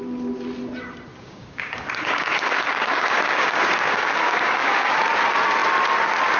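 A high school choir's final held chord fades away, and after a brief pause an audience breaks into sustained applause.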